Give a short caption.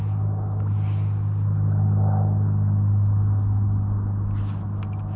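A steady low motor hum.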